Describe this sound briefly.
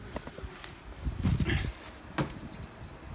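Scattered handling knocks and thumps.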